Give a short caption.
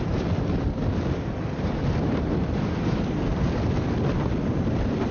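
Steady wind buffeting the microphone of a camera riding on a moving vehicle, with the vehicle's running noise underneath.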